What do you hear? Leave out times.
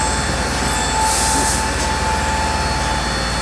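Steady machinery drone: a low rumble.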